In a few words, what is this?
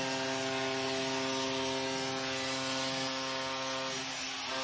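goal horn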